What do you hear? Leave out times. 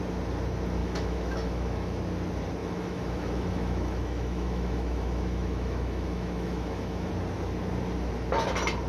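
Drilling rig machinery running with a steady, even hum.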